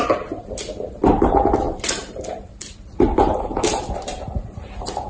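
A dachshund playing with a toy on a laminate floor: two loud knocks about two seconds apart, each followed by a short clatter, among lighter clicks and scuffs.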